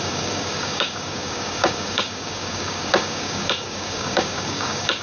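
A stylus clicking and tapping against a tablet screen while writing by hand: seven sharp, irregularly spaced clicks over a steady faint hiss.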